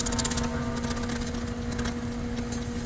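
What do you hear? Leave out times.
Garlic clove rubbed on a flat metal rasp grater: faint, irregular bouts of rasping strokes.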